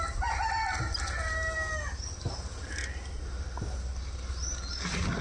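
A rooster crowing once: a single drawn-out call of about two seconds that drops in pitch at its end. A dull bump near the end.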